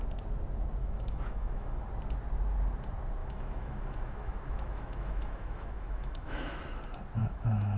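Computer mouse clicks and keyboard taps, scattered and irregular, over a steady low hum.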